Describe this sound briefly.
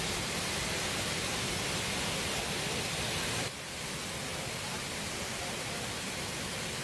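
Chappa Falls in spate, a wide sheet of muddy floodwater pouring over a rock lip, making a loud, steady rushing noise.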